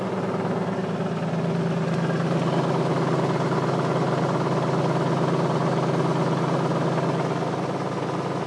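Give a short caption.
Infiniti G35 coupe's 3.5-litre V6 running steadily at idle, heard from beneath the car by the exhaust tip. Under the engine note is a noise that the owner thinks comes from the clutch (an aftermarket single-mass flywheel with a six-puck clutch) and the catalytic converter.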